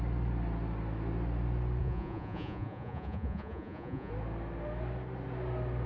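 JCB 3CX backhoe loader's diesel engine running under load as the front loader bucket digs into a dirt pile, heard from the cab. About two and a half seconds in, the engine note dips and then climbs back.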